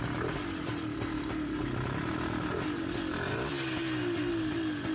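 Motorcycle engine running, its pitch wavering and rising in several short steps in the second half, with a few light clicks.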